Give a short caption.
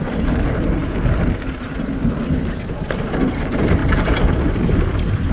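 Mountain bike descending a flow trail: tyres rolling and the bike rattling, with wind rushing over the microphone. A few sharp knocks from bumps.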